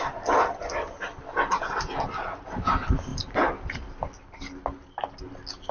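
Close-miked eating: wet chewing and smacking of rice and chicken curry eaten by hand, in irregular short bursts. Gulps of water from a plastic bottle in the second half.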